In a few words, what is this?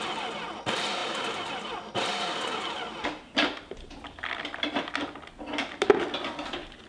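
food processor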